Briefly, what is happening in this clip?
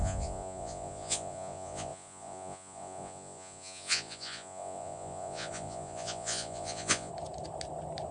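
Small plastic cosmetic cases (lipsticks, lip-gloss bottles) handled and opened, giving scattered sharp clicks of caps and lids.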